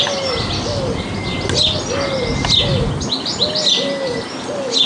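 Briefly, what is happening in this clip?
Wild birds chirping and singing.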